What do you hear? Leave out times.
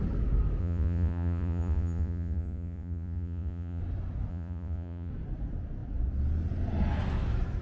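City street traffic.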